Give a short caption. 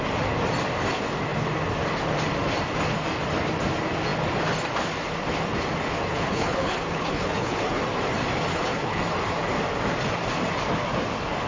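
Tram running along the track, heard from inside the car: a steady rumble of steel wheels on the rails, with a few sharp clicks over the rail joints.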